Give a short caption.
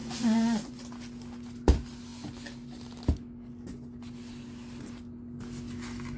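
Cardboard statue box and white foam packing inserts being handled and pulled apart.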